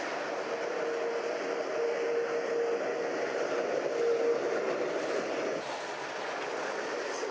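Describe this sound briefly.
A vintage electric tram running on street rails over cobbles as it passes close, a steady rumble of wheels and running gear.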